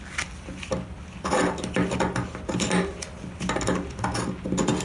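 Metal parts of a disassembled three-speed coaster brake hub clinking and tapping as they are handled, a string of irregular light clicks and knocks.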